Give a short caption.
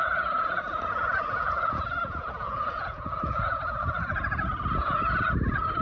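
A dense chorus of many frogs calling at once from a marsh pool, a steady continuous din of overlapping trilling calls.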